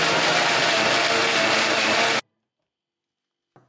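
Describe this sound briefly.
National electric mixer grinder running at full speed, grinding onion, garlic and cumin into a paste with a steady loud whir.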